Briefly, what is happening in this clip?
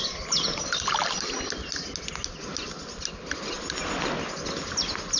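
Fixed-spool fishing reel ticking as a hooked barbel is played in.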